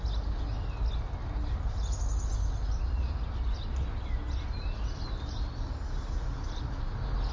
all the mornings of the ... - mar 16 2013 sat
Maribor, Slovenia, March 2013